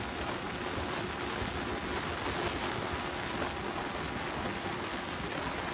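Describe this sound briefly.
Steady rush of wind over the microphone of a moving motorcycle.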